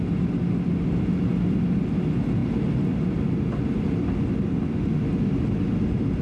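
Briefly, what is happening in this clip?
Steady cabin noise inside a Boeing 737-800 on final approach: the drone of its CFM56-7B turbofan engines and airflow rumble, heaviest in the low range.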